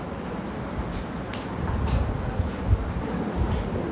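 Felt-tip marker strokes on a whiteboard: a few short scratchy strokes as a line and a label are drawn, with a dull thump near the three-second mark, over a steady low rumble of background noise.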